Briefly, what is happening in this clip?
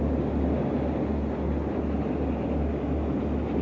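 A boat's engine running steadily under way, over a rushing wash of wind and water.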